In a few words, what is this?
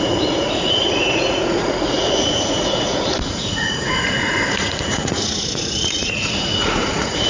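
insects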